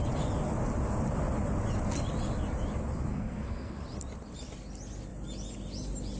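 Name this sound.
bird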